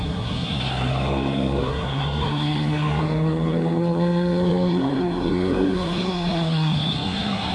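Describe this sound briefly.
Pit bike's single-cylinder four-stroke engine at racing pace, heard from on board.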